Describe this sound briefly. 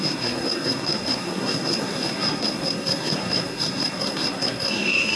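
Crickets chirping in quick regular pulses, a night-time background.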